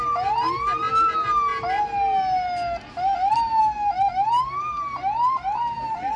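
A vehicle siren sweeping up and down over and over in short, uneven cycles, each rising quickly and then falling away, some cut off abruptly.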